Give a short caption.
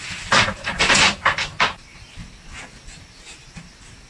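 Irregular clacks and knocks of hard objects being handled, in uneven clusters with short pauses between them.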